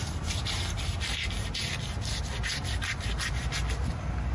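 A knife blade scraping the scales off a large rohu fish in quick, repeated strokes, about four a second, easing off near the end.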